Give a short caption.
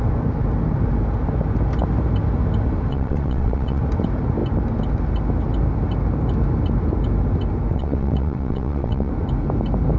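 Car driving on a paved highway, heard from inside the cabin.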